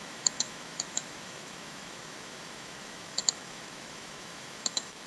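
Computer mouse clicking quietly: four pairs of quick clicks spread over a few seconds, over faint room hiss.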